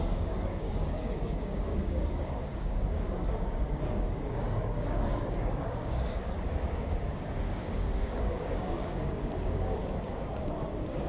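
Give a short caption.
Steady low rumbling background noise, loudest in the bass, with no distinct events.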